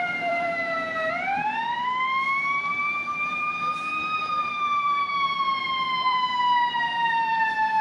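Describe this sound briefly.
Fire engine siren wailing: a slow rise and a long slide down in pitch.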